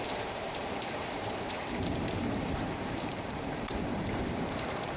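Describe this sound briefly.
Heavy thunderstorm rain falling steadily on a flat tiled rooftop.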